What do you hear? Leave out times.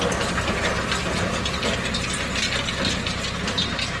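Steyr 975 tractor's diesel engine running as it pulls a loader wagon whose pickup gathers hay from a windrow, with scattered clicks and rattles from the machinery.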